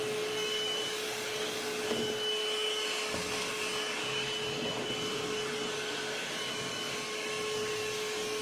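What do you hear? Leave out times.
Novete Wet & Dry battery handheld vacuum cleaner running steadily with a constant whine while sucking small loose debris off a hard tabletop, with a few sharp ticks.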